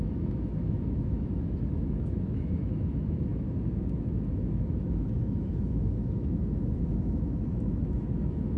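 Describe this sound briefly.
Steady cabin noise inside an Airbus A320neo climbing after takeoff: a low, even rumble of engines and airflow with a faint steady tone on top.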